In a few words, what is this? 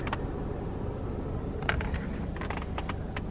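cat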